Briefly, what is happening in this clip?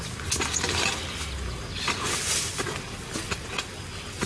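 A hand hoe chopping and scraping into soil around cassava roots: irregular sharp knocks of the blade.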